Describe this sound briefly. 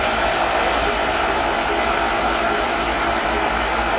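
Cooling fans on the amplifier's transistor heatsinks running.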